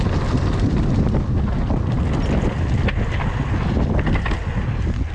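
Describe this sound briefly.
Wind buffeting the microphone of a rider-mounted action camera on a mountain bike at speed, over the rumble of knobby tyres rolling on a dirt track, with scattered short knocks and rattles from the bike on the bumps.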